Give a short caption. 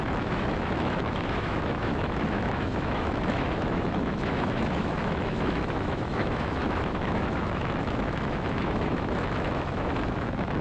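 Steady low rumbling noise with no tone or separate sounds in it.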